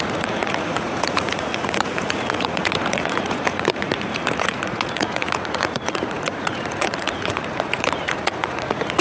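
Rain pattering steadily, with many irregular sharp drop hits.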